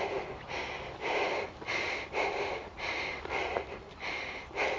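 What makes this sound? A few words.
breathing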